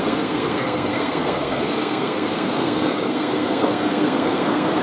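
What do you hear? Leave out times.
Sawmill band-saw line running.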